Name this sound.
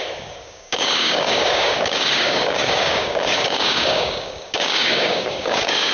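handgun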